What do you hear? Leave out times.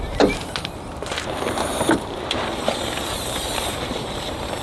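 Steady road and rain noise from a Land Rover Defender driving on a wet motorway, heard from the cabin.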